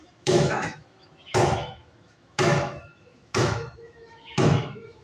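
Open-hand slaps on a steel canopy post, about once a second, six times, each a sharp smack with a short metallic ring.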